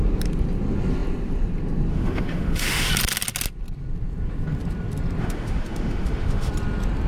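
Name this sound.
cordless drill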